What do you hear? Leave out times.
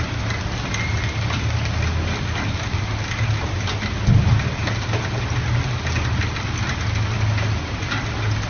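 Steady rain falling and dripping on a wet street.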